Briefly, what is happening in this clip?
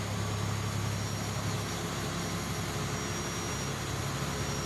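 A vessel's engine droning steadily under the rushing hiss of foaming water churned up alongside the moving hull.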